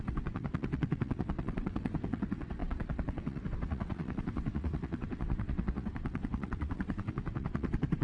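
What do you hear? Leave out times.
Helicopter in flight: a steady, rapid chop of rotor blades, heaviest in the low end, holding an even loudness.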